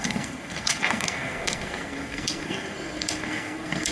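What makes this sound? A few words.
ski poles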